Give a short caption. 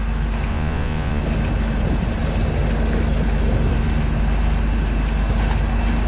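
Tiller-steered outboard motor of an inflatable boat running steadily under way, a low hum with a faint high whine, under heavy wind buffeting on the microphone.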